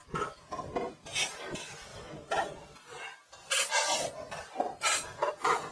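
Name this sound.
scraping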